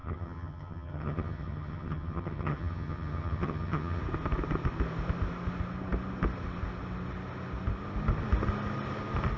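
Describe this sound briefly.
Ski-Doo Expedition 900 ACE snowmobile's three-cylinder four-stroke engine running under way.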